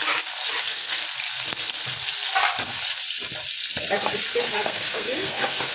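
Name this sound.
frying onions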